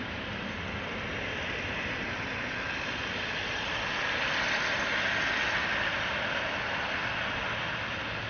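Jet engine noise from a Boeing 777-300ER's two GE90-115B turbofans as the airliner moves along the runway past the listener. It is a steady rushing sound that grows louder about halfway through as the engines pass, then eases off.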